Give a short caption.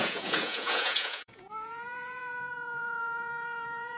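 Domestic cat yowling.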